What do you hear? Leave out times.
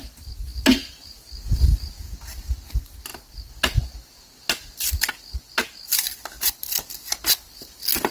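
Machete splitting and shaving a bamboo stem: a quick run of sharp cracks, clicks and scrapes as the blade works down the stalk.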